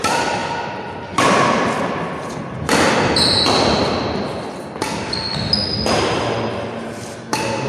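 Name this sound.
badminton racket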